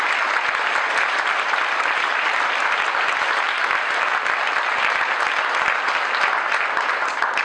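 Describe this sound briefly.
Audience applauding, dense and steady.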